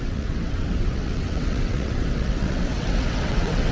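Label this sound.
waterfall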